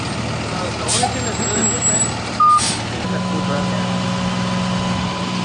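Flatbed tow truck's engine running as it pulls up, with one short, loud beep about two and a half seconds in. After that the engine settles into a steady hum.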